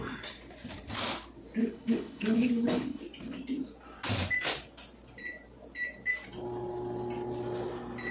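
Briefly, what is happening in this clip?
Clattering and knocks as a covered steamer dish is set into an over-the-range microwave.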